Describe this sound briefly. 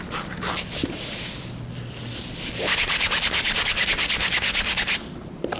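Scrubbing inside the fabric lining of a makeup bag: scattered rustles and clicks as it is handled.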